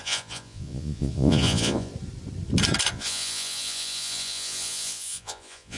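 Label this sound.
angle grinder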